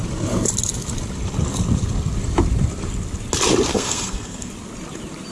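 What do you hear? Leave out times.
Small outboard motor running steadily at low trolling speed, with water washing against the boat.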